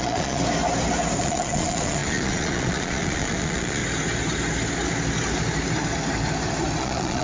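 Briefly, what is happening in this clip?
Tractor-driven wheat thresher running.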